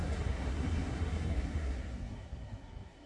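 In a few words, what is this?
freight train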